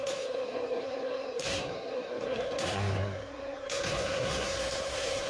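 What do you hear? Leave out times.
Electric arc welding.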